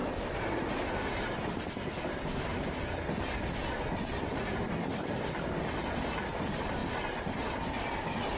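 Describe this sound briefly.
An Indian Railways passenger train hauled by a WAP-7 electric locomotive passes at speed.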